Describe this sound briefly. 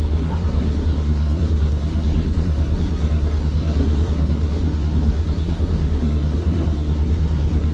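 CF7 diesel locomotive's EMD 567 prime mover running steadily under load as the train works up a grade, heard from close above the engine. It makes a constant deep hum.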